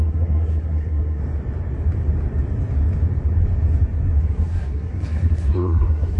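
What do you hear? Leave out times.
Steady low road and tyre rumble heard inside the cabin of a moving Jaguar I-PACE electric robotaxi, with no engine note.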